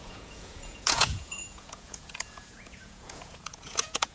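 Footsteps and handling noise from someone walking over soft tilled soil, with a brief loud rustle about a second in and a quick cluster of sharp clicks near the end.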